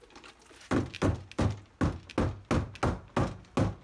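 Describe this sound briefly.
Plastic dust cup of a Shark upright vacuum being knocked hard against the rim of a plastic wheelie bin to shake the dirt out.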